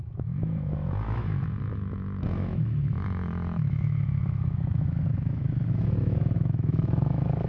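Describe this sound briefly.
Engines of a quad ATV and a dirt bike running and revving off-road, the pitch rising and falling with the throttle.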